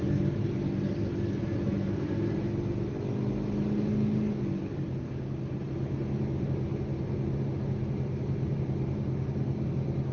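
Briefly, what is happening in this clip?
Rear-mounted Cummins ISBe 185 inline-six diesel of a Materfer BU1115LE city bus, with its Allison automatic gearbox, heard from inside the cabin while driving.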